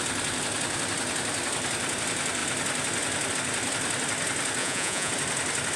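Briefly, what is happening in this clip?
Jacquard narrow-fabric looms weaving elastic tape, running with a steady, fast mechanical clatter.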